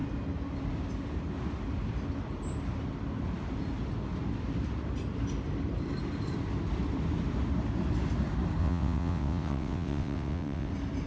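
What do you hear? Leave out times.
Freight train of autorack cars rolling past at a grade crossing.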